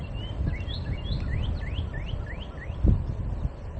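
A bird singing a quick series of about eight rising whistled notes, over a steady low rumble of riding noise, with a single thump about three seconds in.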